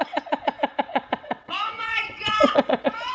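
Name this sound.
laughter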